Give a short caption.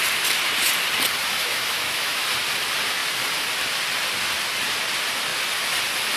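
A steady, even hiss throughout.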